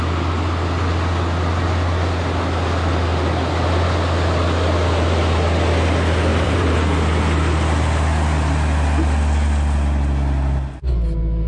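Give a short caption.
Diesel dump truck running as it drives over a gravel driveway, its engine and the crunch of stone slowly growing louder as it approaches.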